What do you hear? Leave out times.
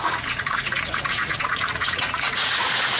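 Hot oil sizzling and crackling as battered fritters deep-fry in a wide wok.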